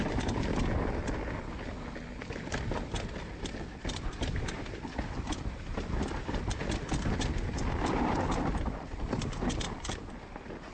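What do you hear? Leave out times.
Mountain bike riding down a dirt downhill trail.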